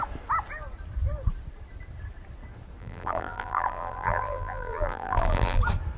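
Hunting dogs giving voice on the trail of wild boar: short yelping barks, then several long, overlapping howls from about three seconds in, over a low rumble.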